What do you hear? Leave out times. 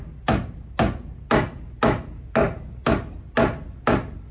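Hammer nailing a rough wooden barn board into place.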